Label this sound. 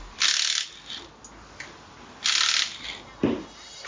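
impact wrench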